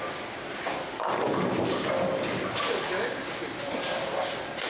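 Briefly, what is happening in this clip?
Bowling alley din: steady background chatter of many voices, broken by several sharp crashes and thuds of balls and pins on the lanes.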